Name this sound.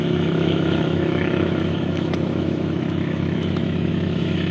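engine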